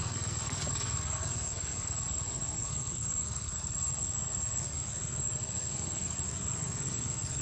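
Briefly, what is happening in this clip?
Outdoor ambience: a steady, unbroken high-pitched insect drone over a low steady rumble, with a few faint ticks.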